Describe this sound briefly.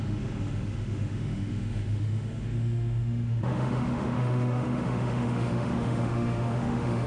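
Toro TimeCutter SS5000 zero-turn riding mower running at full throttle while mowing tall grass with the blades engaged: a loud, steady engine note that shifts abruptly several times between a smoother and a louder, rougher sound.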